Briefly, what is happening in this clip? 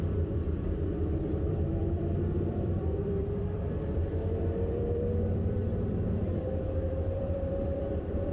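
Interior ride noise of a New Flyer C40LFR CNG transit bus under way.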